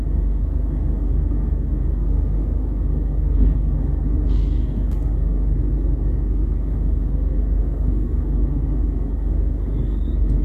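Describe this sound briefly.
Rear-loader garbage truck's diesel engine running steadily with a low, even rumble while the truck lifts a dumpster at the hopper, with a few faint clicks and squeaks.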